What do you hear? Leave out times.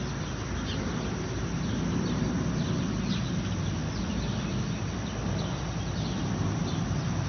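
Outdoor ambience: a continuous low rumble that swells and fades a few times, a steady thin high-pitched tone, and scattered faint bird chirps.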